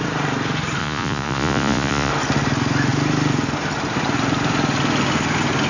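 Diesel engines of a Kubota DC93 combine harvester and a tracked crawler carrier running steadily as they travel along a road. A motorbike passes close by midway, and the engine sound is louder for a couple of seconds.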